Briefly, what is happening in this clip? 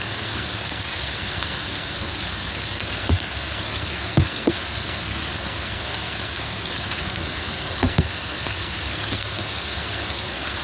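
Steady rain falling.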